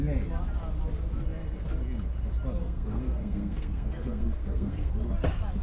Rome, in front of Stazione Termini - Termini bus depot
(binaural)
waiting for a bus H to arrive. buses nearby operating their pneumatic suspension, which made a characteristic rhythm. people of many nationalities standing on the platform. entering the crowded bus.